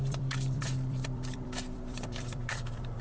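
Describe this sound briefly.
Tarot cards being shuffled by hand: a run of quick, irregular card snaps over a low steady hum.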